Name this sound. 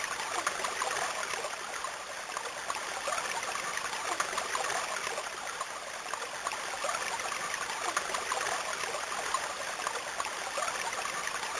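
stream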